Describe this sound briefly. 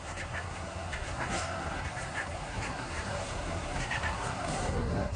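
Felt-tip marker squeaking and scratching on construction paper as a pattern is drawn in short strokes, over a steady low hum.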